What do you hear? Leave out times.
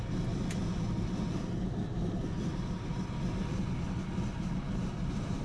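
Five-cylinder turbo car driving, heard from inside the cabin: steady engine and road noise.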